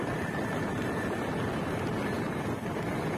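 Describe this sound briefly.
Express passenger train running at speed: a steady rumble of wheels on rail mixed with a strong rush of wind across the microphone at an open coach doorway.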